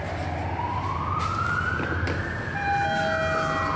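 A siren wail: one tone slowly rising for about two seconds, then falling back. About three seconds in, a chime of several steady tones rings over it, fitting a lift arriving.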